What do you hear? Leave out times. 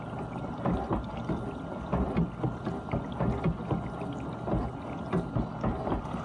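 GE dishwasher in its wash phase: water splashing and sloshing inside the tub in uneven bursts over a steady pump hum.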